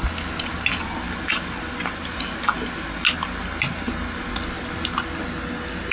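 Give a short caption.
A person eating a bowl of chicken soup at close range: chewing and wet mouth sounds.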